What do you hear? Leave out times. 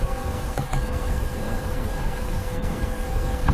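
A few soft computer mouse clicks over a steady electrical hum and low rumble of room and microphone noise.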